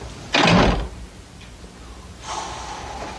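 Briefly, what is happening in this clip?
A room door being shut.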